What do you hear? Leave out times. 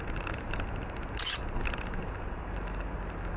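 Car driving slowly on a slushy, snow-covered road: steady engine and tyre noise.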